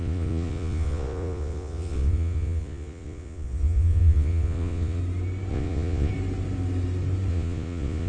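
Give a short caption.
Heavy diesel engine of earthmoving machinery revving up and easing off several times as it works under load, with a strong deep engine note.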